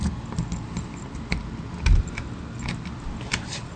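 A bunch of keys jingling, with small metallic clicks as a door lock is worked, and one dull thump about two seconds in.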